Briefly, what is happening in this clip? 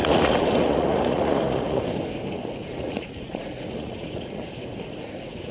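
Bicycle tyres rolling fast over a dirt trail, with a few sharp clicks and rattles from the bike over bumps.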